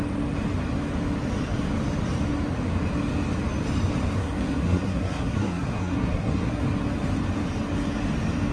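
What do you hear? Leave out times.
Interior running noise of an R160A New York City subway car moving through a tunnel.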